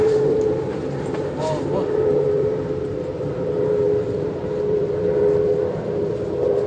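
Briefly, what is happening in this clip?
A steady machine-like hum that slowly sinks in pitch, with faint scattered clicks and taps.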